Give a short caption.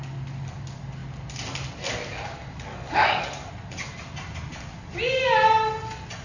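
A dog barking a few times in short bursts.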